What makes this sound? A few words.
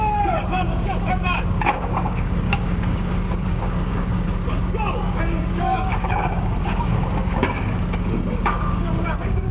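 howitzer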